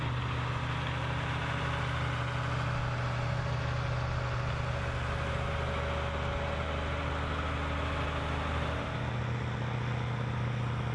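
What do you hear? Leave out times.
Big articulated farm tractor's diesel engine running steadily, a loud low hum.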